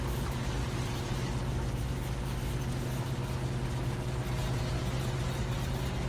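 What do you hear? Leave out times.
Steady low hum with a few constant tones over an even background hiss, unchanging throughout: the room's background machinery noise.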